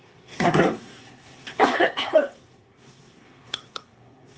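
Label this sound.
cough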